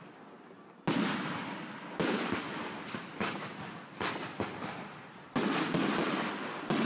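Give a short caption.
Fireworks display.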